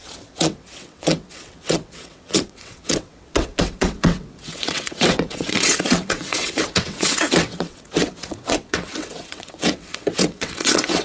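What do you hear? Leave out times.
Slime pressed, kneaded and squeezed by hand, giving many quick crackles and pops as its air bubbles burst, in clusters.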